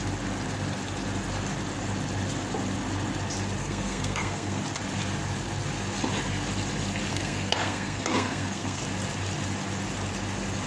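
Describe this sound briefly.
Fish and vegetable stew sizzling steadily in a large nonstick pan, with a spatula stirring through it and scraping or tapping against the pan a few times.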